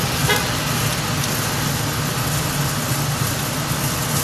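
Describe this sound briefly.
Steady low hum of city background noise, even throughout.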